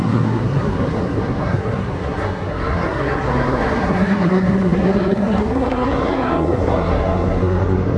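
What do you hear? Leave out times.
Heavy trucks, Scania V8s among them, driving past in a convoy with their diesel engines running, and air horns blasting repeatedly over them.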